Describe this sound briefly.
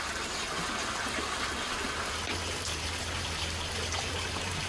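Steady trickling water in the background, with a few sharp metal clinks of a ladle against a copper serving tray.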